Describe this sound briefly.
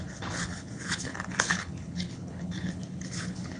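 Pokémon trading cards flicked through one at a time in the hand and laid down.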